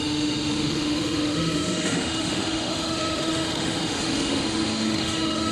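Industrial press for balsa wood running: a steady mechanical hum with several steady tones, and a single light click a little before the middle.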